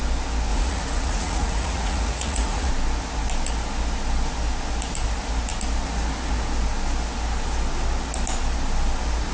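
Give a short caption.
Computer mouse clicking: about a dozen sharp clicks at irregular intervals, many in quick pairs, over a steady low hum.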